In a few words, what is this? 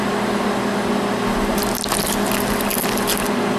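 cereal pouring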